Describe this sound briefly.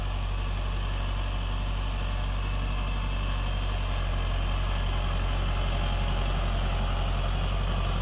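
Lamborghini 874-90 tractor's diesel engine running steadily under load as it pulls a plough through wet, heavy soil.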